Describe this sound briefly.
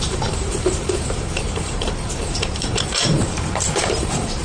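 Light metallic clicks and ticks of a screwdriver working a nut loose on a ceiling fan motor's housing bolt.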